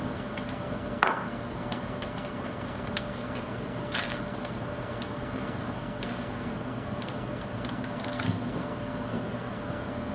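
A few light metal clinks and taps as a cordless ratchet and socket are handled and set onto a plug on an aluminium overdrive housing, over a steady low hum.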